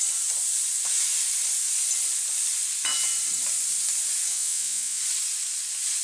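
Diced potatoes and tomato sizzling in hot oil in a metal kadai, stirred with a flat spatula that scrapes against the pan a few times.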